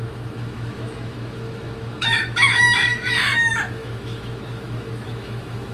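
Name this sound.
rooster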